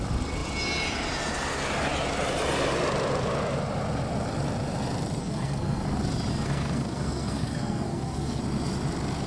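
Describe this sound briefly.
Aircraft engine noise.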